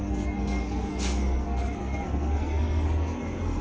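Steady low mechanical hum with faint steady tones from a switched-on Lainox combi steam oven, under a low rumble, with one brief hiss about a second in.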